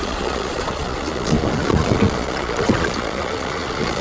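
Shallow river water running over a stony bed, with a few brief knocks and splashes from canoe paddles, the loudest about one and a half seconds in.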